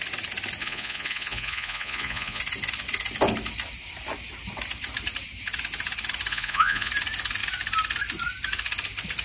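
A dense chorus of chirping insects, a fast high-pitched pulsing that runs on steadily, with a short rising whistle-like call about six and a half seconds in.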